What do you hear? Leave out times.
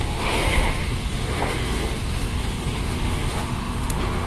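Steady low rumble of rain and wind outdoors, heard through a covered camera microphone, with a couple of faint ticks.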